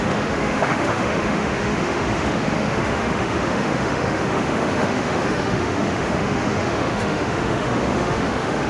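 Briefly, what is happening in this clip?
Steady rushing noise of river water and wind, with the distant roar of a waterfall, heard from a kayak on the water. A few faint short knocks stand out.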